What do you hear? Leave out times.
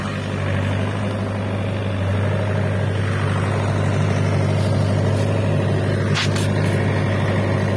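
Mini excavator's diesel engine running steadily with a deep hum.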